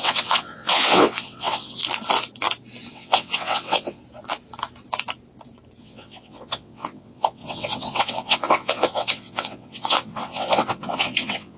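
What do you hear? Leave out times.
Trading card pack wrapper being torn open by hand: irregular crinkling and crackling.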